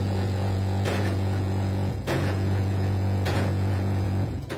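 Machine-driven pestle pounding dried mulberry and walnuts in a steel pot for lök: a steady machine hum with a sharp knock from a stroke about every 1.2 seconds. The hum stops near the end.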